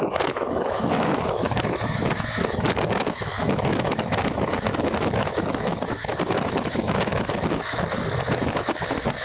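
Wind rushing and buffeting over the microphone of a motorcycle at road speed, with motorcycle engine and tyre noise underneath.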